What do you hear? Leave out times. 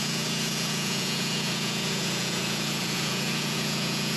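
Sawmill running steadily through a long cut in a pin oak log, its engine note even throughout.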